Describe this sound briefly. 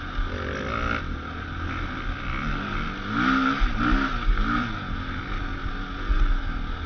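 Dirt bike engine running as the rider rides a dirt trail, its pitch rising and falling with the throttle and revving up noticeably a few times.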